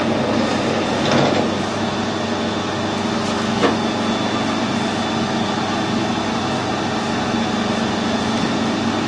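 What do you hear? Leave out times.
A steady machine hum from the metal lathe.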